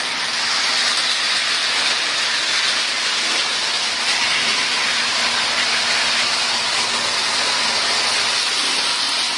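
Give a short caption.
Lionel and Marx O-gauge toy trains running on three-rail tinplate track: a steady, even running noise of their motors and wheels on the metal rails.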